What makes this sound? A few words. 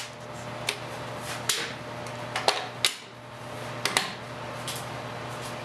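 sandpaper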